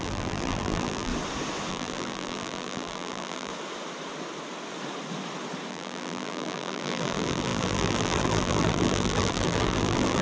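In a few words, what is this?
ocean waves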